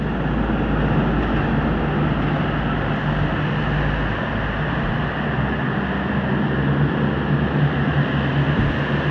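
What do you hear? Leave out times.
V/Line VLocity diesel railcar passing below, its diesel engines giving a steady low drone under a wide rumble.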